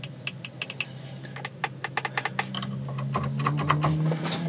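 Rapid, irregular light clicking of buttons and switches being pressed in a Ferrari F12's cabin, over a low steady hum.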